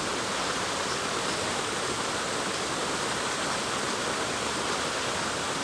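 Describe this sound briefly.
Rushing water of a mountain valley stream with small waterfalls.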